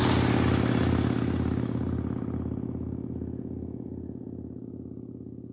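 Motorcycle engine running with a slow, lumpy pulsing beat, loudest at first and then fading away over several seconds before it cuts off abruptly.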